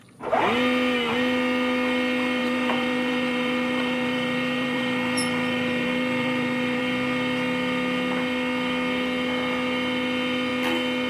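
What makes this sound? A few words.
woodworking machine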